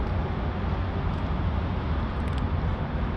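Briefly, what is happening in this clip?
Steady low rumble of street traffic, with a few faint, crisp clicks from a cat crunching dry kibble.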